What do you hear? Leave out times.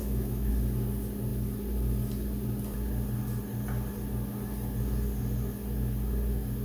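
A steady low mechanical hum, with a few faint ticks scattered through it.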